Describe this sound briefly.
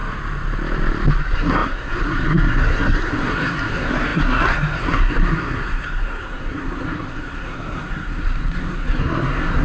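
Dirt bike engine running under load on rough trail, its loudness rising and falling with the throttle, with a few sharp knocks from the bike over the ground.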